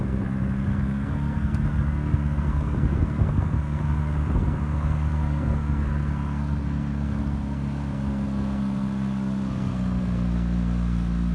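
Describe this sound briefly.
Yamaha 30 hp outboard motor running steadily at cruising speed.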